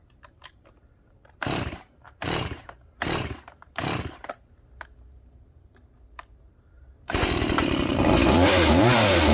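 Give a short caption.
A STIHL MS180 two-stroke chainsaw fitted with a new aftermarket replacement engine, being pull-started: five quick pulls on the starter cord.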